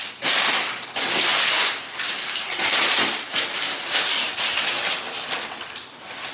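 Crumpled brown kraft packing paper rustling and crinkling as it is pulled by hand out of a cardboard box, in repeated bursts.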